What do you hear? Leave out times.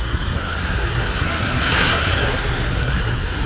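Steady rumble of street traffic.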